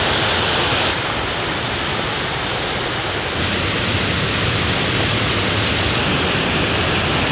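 Small woodland waterfall, running full with winter water, giving a steady rushing noise. The rush drops a little about a second in and comes back up slightly about three and a half seconds in.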